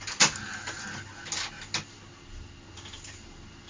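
Epson L120 inkjet printer running a nozzle check print: a sharp mechanical click about half a second in, then a motor whine lasting about a second and a couple more clicks as the paper feeds and the print head moves.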